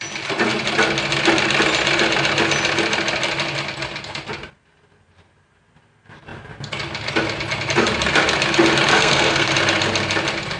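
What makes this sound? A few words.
sewing machine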